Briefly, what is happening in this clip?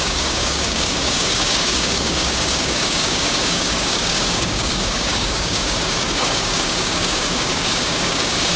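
Heavy rain on a moving car, heard from inside the cabin, with tyres hissing on the wet road and a low road rumble.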